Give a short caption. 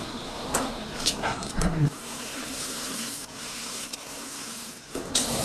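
Electric motors and plastic gears of a LEGO Technic RC car running, a steady whirring hiss broken by scattered sharp clicks and a few short pauses.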